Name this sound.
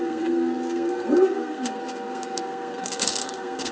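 spray can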